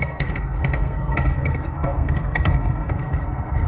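A moving vehicle: a steady low rumble with irregular rattling clicks.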